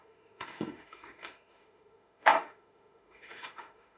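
Foam glider lifted off and set down on a plastic kitchen scale: a few light rustles and taps, with one sharp knock about two and a half seconds in.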